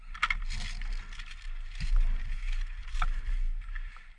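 Handling noise from a body-worn camera as the player shifts and moves through dry grass: rustling and scraping of gear and a low rumble, with three short sharp clicks, the first about half a second in and the last near the three-second mark.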